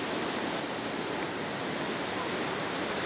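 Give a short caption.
Steady wash of small surf waves breaking in the shallows.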